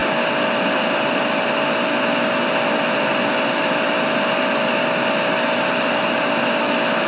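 Room tone: a steady faint hiss with a thin, steady hum running through it, and no other events.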